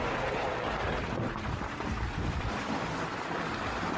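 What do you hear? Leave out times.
Tesla Model 3's tyres churning through wet slush and snow, a steady rush of slushing heard from inside the car as it slips and slides on the driveway.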